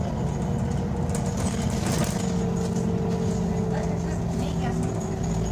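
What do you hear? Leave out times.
Inside the cabin of an Irisbus Citelis 10.5 m CNG city bus under way. The natural-gas engine and drivetrain run steadily, their note slowly rising and falling in pitch. Road noise and short clicks and rattles from the cabin fittings come through.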